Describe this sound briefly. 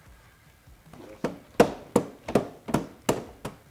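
A hand knocking a camper shell side panel down into its mounting point on the truck bed rail.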